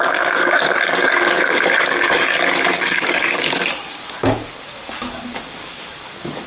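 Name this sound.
pouring tea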